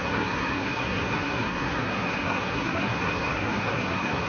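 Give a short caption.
AirTrain JFK people-mover car running on its elevated guideway, heard from inside the car: a steady rumble of the running gear with a thin, steady high-pitched whine over it.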